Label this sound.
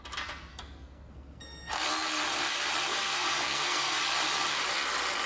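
cordless ratchet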